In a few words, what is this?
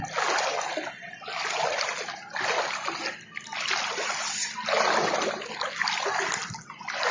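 wading footsteps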